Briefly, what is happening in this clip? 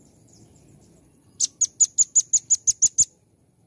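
Velvet-fronted nuthatch calling.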